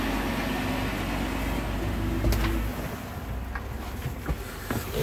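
Cat C15 diesel engine idling, heard inside the truck cab as a steady low rumble that drops off about two and a half seconds in. A few light clicks and knocks follow near the end.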